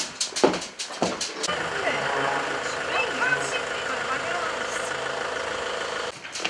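A run of sharp clicks and knocks, then a steady engine hum, like a vehicle idling, that cuts off suddenly about six seconds in.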